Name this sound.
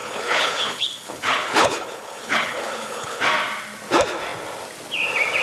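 bird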